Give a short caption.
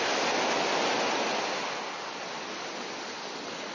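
Ocean surf breaking on a beach.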